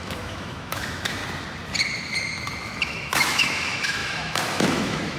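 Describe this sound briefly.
Badminton doubles rally.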